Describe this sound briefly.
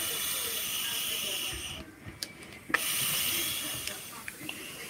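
A clear glitter punch balloon being blown up by mouth: three long puffs of breath hissing into it, with short pauses between for breathing in.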